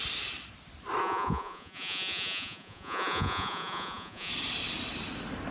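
A man breathing slowly and deeply, in through the nose and out through the mouth: three airy in-breaths alternate with two lower, rounder out-breaths, each out-breath carrying a brief low puff.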